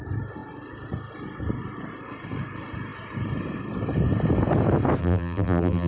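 Motorbike running along a road, heard from the pillion seat, with wind rushing over the microphone, louder and gustier from about three and a half seconds in.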